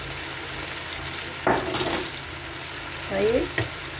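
Sliced vegetables sizzling steadily in oil in a pot. A sharp clink of a spoon is heard about one and a half seconds in, followed by a few lighter clicks.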